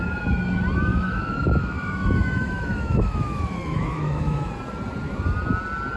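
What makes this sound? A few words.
siren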